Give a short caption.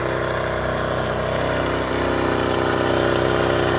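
Small engine of a motorized backpack weed sprayer running steadily.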